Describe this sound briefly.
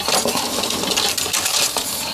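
Hands handling the parts of a disassembled Amiga 1200 keyboard: scattered light clicks, taps and rustling of plastic and metal pieces, a few of them sharper.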